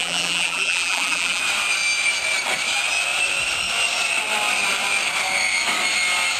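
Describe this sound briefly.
Corded circular saw with a toothed metal-cutting blade cutting through three stacked sheets of steel roofing.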